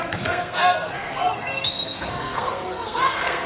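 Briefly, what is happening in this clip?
A basketball bouncing on a hardwood gym floor during live play, with a few sharper knocks, against people's voices throughout. It sounds hall-like, as in a large gymnasium.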